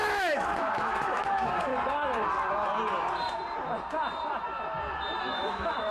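Several voices shouting and cheering as a goal is scored in a football match. One long held yell breaks off about half a second in, and excited yells from several people follow.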